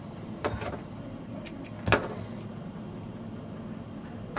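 A few small, sharp clicks and taps as fingers work thread through the metal guides on the head of a 1924 Singer class 15 sewing machine, the loudest about two seconds in.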